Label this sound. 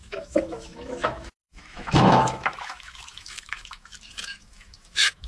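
pouring water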